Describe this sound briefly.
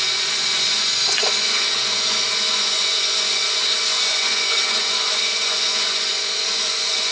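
Wood lathe running while a flat turning chisel cuts a spinning hardwood piece: a steady cutting hiss over the hum of the lathe.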